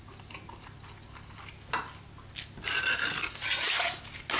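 A man chewing a bite of baked tray kebab (tepsi kebabı), then from about halfway a series of rustles and light knocks from food being handled on the counter, loudest near the end.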